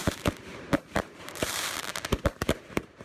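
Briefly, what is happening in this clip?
Multi-shot consumer firework cake firing a rapid barrage.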